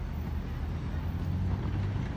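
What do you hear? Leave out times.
Blackpool Corporation heritage double-deck tram no. 147 passing close by at low speed: a steady low rumble of its wheels and running gear on the street rails.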